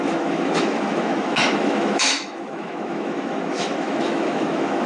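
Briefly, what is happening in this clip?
Five sharp metal clanks and knocks, spaced irregularly, as steel hitch parts are handled and clamped on an ATV's steel rear rack, over a steady background drone.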